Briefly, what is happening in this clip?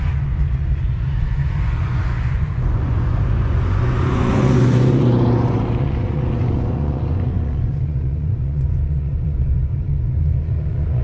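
Ford Mustang engine rumbling steadily, heard from inside the cabin with the window down, as the car creeps along in low gear in slow traffic.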